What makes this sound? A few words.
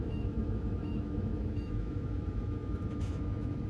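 computer beeper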